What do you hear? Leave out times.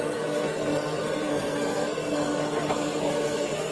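Diesel engines of a Mahindra tractor and a JCB 3DX backhoe loader running steadily while the backhoe loads soil into the tractor's trolley.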